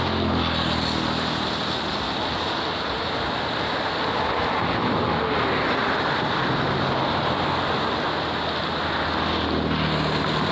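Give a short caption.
Steady rushing of a flowing river. It swells louder a few times, and some of the swells carry a low engine-like hum.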